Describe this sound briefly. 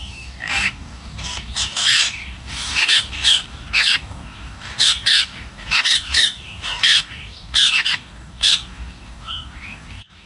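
Rose-ringed parakeets calling in rapid strings of short, shrill, high-pitched screeches.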